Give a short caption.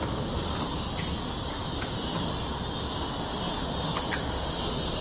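Steady outdoor background noise around a boat on moving water: an even hiss with a low rumble from wind and current, and a few faint clicks from handling bait and tackle.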